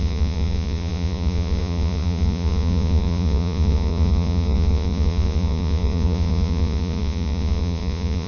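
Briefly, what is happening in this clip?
Car driving along a narrow lane, heard from inside the cabin through a dashboard camera: a steady low rumble of engine and tyres on the road surface, with a few faint clicks.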